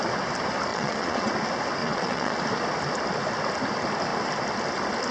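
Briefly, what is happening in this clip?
A small creek flowing steadily over rocks and stones.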